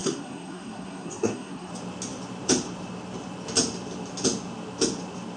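Light, sparse clicks of a hex driver and small screws being worked loose from an RC crawler's chassis as the battery tray is taken off, about one click a second. A faint steady hum sits underneath.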